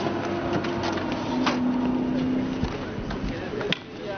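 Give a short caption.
Race car engines running in the pit lane, rising and falling in pitch as they rev and pass.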